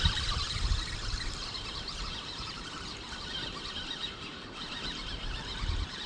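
Spinning reel being cranked to retrieve a cast jerkbait: a continuous fine whirring after a sharp snap right at the start, with uneven low wind rumble on the microphone.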